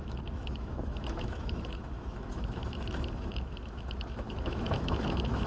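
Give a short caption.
A vehicle driving, heard from inside.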